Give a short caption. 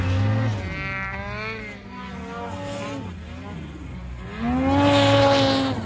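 Ski-Doo 850 Turbo snowmobile's two-stroke turbocharged twin, on its stock muffler, revving up and down again and again as it is ridden hard.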